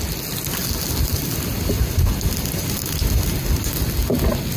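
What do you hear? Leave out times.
Skewered offal and fat sizzling over glowing charcoal embers, with scattered sharp pops and crackles.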